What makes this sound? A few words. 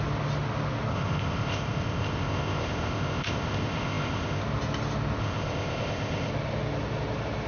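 knocking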